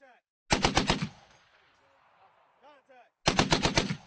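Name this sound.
machine gun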